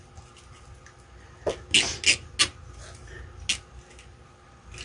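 Burlap petals rustling and scratching as hands press and tuck them into a wreath flower board: a few short scratchy rustles bunched around the middle, otherwise quiet.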